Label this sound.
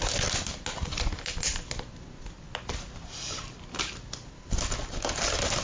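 plastic bag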